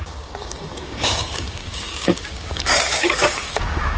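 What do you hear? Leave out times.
Marinated chicken breast pieces being laid with metal tongs onto a hot charcoal grill grate: short bursts of sizzling and a few light metal clicks, over a low rumble.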